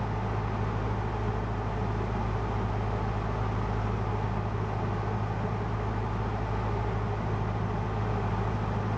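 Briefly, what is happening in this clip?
Cessna 150's Continental O-200 four-cylinder engine and propeller running steadily in flight during the approach to land, heard inside the cabin as a loud, even drone.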